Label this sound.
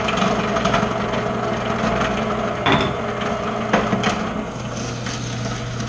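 juicer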